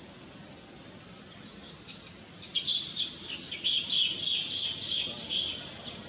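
A bird calling: a rapid series of high chirps, about five a second, starting about two and a half seconds in and lasting about three seconds.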